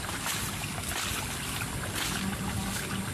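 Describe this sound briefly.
Muddy water trickling and splashing in a shallow ditch, while a long-handled digging tool scrapes and scoops through wet mud, making several splashy surges and scattered sharp knocks.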